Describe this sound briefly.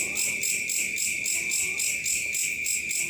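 Crickets singing at night.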